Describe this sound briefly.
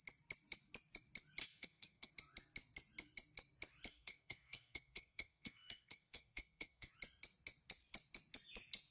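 Fischer's lovebird giving its long 'ngekek' chatter.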